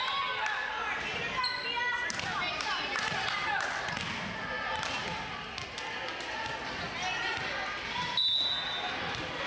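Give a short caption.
Volleyball play in a gymnasium: a ball is struck and bounces on the hardwood floor, many sharp knocks echoing in the hall, over the voices of players and spectators calling out.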